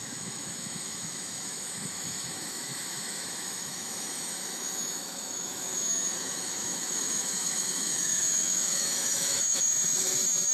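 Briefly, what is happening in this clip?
JR NEX E6 radio-controlled helicopter in flight.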